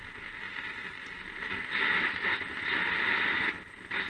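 Bush VHF90 valve radio's speaker hissing with AM static while being tuned. The hiss swells about two seconds in and cuts out briefly near the end, a sign of the intermittent connection that the owner traces to the radio's AM section.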